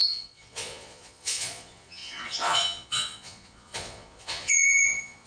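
Timneh grey parrot whistling and chattering: a short high whistle at the start, a few squeaky calls mixed with noisy chatter in the middle, and a loud, steady whistle near the end.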